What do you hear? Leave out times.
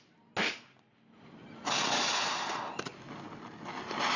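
Small Diwali firecrackers going off one at a time with sharp bangs.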